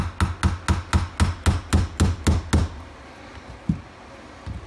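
Ball-peen hammer tapping quickly and evenly, about four blows a second for nearly three seconds, driving a small roll pin out of a Milwaukee M12 die grinder's housing. A single lighter knock follows about a second later.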